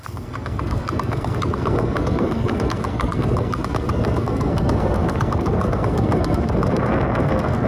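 Horse's hooves on a paved road in a quick, even clip-clop, several strikes a second, as the paint gelding moves at a brisk gait. A steady low rumble runs underneath.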